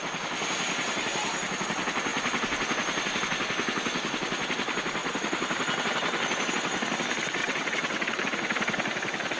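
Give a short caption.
A CH-47J Chinook's twin turboshaft engines running with both tandem rotors turning while it sits on the ground: a steady, loud mix of high turbine whine and rapid rotor-blade beating.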